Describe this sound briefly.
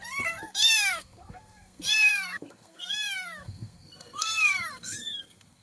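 Kittens mewing over and over.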